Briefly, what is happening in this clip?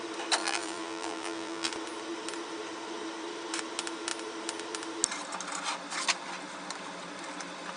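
Sheet-metal work on a steel welding table.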